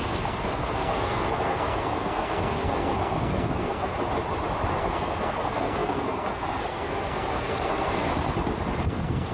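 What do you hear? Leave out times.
Passenger coaches of an express train rushing past at speed, their wheels clattering over the rail joints in a steady roar.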